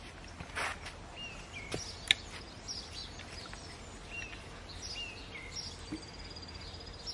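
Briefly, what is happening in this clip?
Outdoor woodland ambience with small songbirds chirping and whistling on and off.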